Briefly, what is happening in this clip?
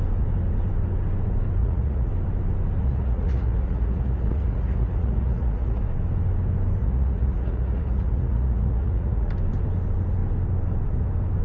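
Steady low rumble of a vehicle in motion, with a few faint clicks.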